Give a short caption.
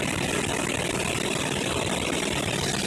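Helicopter in flight: steady engine and rotor noise with a constant low hum, unchanging throughout.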